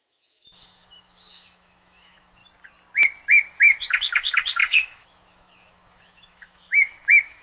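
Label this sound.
bird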